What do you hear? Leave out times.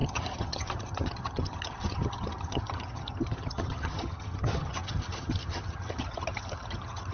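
Irish wolfhound puppy licking and lapping yogurt, a quick irregular run of wet smacking clicks.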